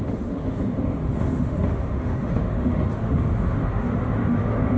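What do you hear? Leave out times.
InterCity 125 High Speed Train coaches rolling past, their wheels clicking over the rail joints in a steady rhythm over a low rumble.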